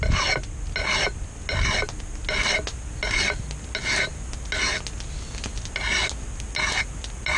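A knife scraping in regular rasping strokes, about one every three-quarters of a second.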